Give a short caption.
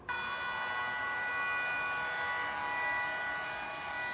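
12-volt brushless CPU fan lifting a small DIY hovercraft, running with a steady multi-tone whine.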